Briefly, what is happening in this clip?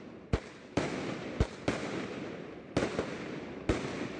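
Pyro King 'Buck Fever' 25-shot 200-gram consumer fireworks cake firing shot after shot.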